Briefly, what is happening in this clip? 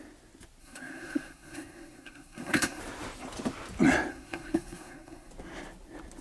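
Handling of orange power-cable plugs on a Pylontech lithium battery module: faint rustling.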